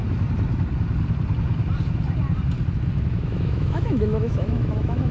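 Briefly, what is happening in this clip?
A motorcycle engine running steadily while being ridden.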